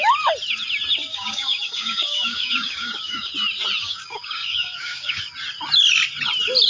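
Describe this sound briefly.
A flock of chickens with many chicks: a constant chorus of high, rapid cheeping, with hens clucking underneath.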